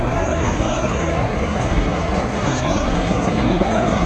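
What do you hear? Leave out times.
Steady low outdoor rumble of distant traffic.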